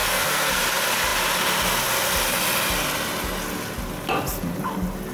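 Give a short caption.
Boiling water pouring from a kettle into a hot steel pot of rice and spices, hissing and sizzling as it hits while a spatula stirs.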